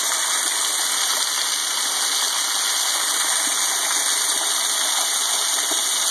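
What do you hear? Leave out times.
Thin waterfall falling from a rock overhang and splashing onto a stone ledge.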